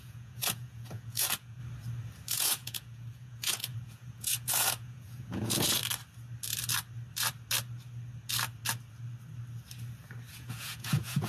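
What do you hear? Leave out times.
Velcro on a black nylon pouch being ripped open and pressed shut again and again, in short rasps, together with the rustle of work gloves on the fabric.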